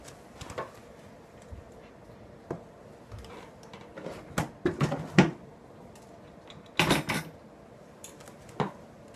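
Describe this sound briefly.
Scattered sharp clicks and light knocks, singly and in short quick clusters.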